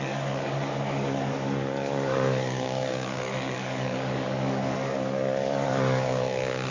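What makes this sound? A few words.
vehicle engine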